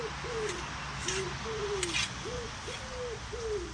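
A pigeon cooing over and over, a string of short low rise-and-fall calls about two a second. Light splashes of water come from the landing net as it is lifted from the pond.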